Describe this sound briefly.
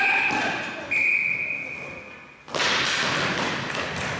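Roller hockey play in a gym hall: knocks and thuds of sticks, puck and skates on the court.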